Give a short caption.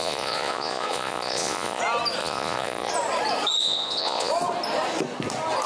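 Basketball being dribbled on a hardwood gym floor during play, under steady chatter of spectators' voices.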